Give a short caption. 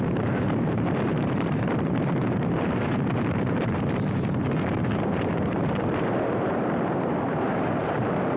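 Loud, steady rushing wind noise on the microphone.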